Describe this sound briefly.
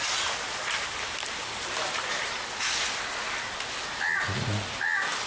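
A crow cawing over a steady outdoor hiss.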